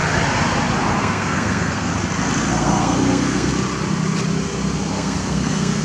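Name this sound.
traffic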